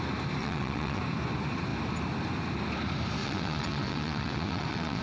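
Combine harvester running steadily as it cuts the crop: engine and machinery together make a continuous, even noise with a heavy low rumble.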